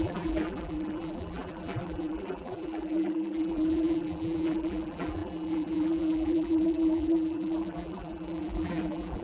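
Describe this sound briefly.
DFW Skylink automated people mover train running along its elevated guideway, heard from inside the car: a steady hum at one pitch over the rumble of its rubber tyres, with a few light clicks.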